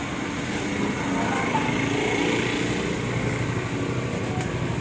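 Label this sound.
engine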